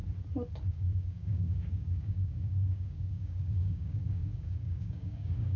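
A loud, steady low rumble or hum runs constantly in the background.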